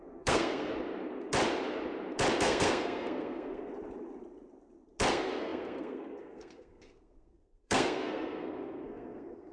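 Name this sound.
rifle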